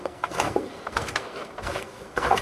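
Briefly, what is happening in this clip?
Footsteps going down a carpeted staircase, with handling noise from the hand-held camera.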